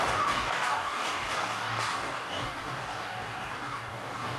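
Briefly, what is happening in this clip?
Model railway train running along the layout track, its wheels clicking over the rail joints.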